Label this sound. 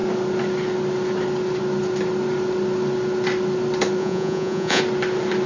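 accordion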